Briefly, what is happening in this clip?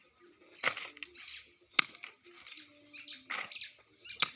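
Hand hoe and shovel digging into soil.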